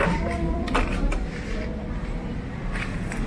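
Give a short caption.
Small kick scooter wheels rolling over a smooth hard floor, a low steady rumble, with a faint steady hum and a few brief distant voices in the background.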